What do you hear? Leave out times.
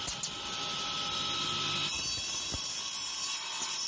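Automatic copper tube cutting machine running.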